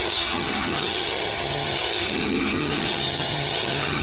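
Flex FX3331 24V cordless gear-driven orbital polisher running steadily, its pad buffing car paint.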